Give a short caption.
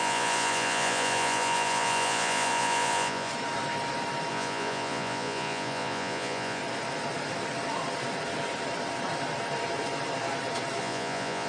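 Steady hum of a submarine's onboard machinery and ventilation.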